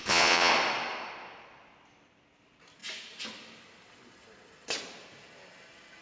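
A high-speed mechanical shock test machine fires: one very loud, sharp metallic impact that rings away over about two seconds. Three lighter knocks follow a few seconds later. The impact delivers a half-sine shock pulse of about 20,000 g.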